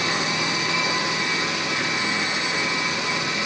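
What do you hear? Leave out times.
Electric food processor motor running steadily, a constant whine with several high tones, as its blade grinds chicken breast, onion and fine bulgur into köfte mixture.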